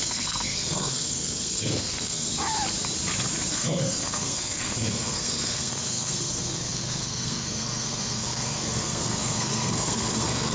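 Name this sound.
monkey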